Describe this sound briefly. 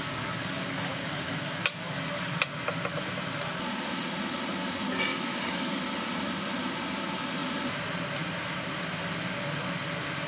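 Steady mechanical running noise, with faint background voices and a few sharp clinks.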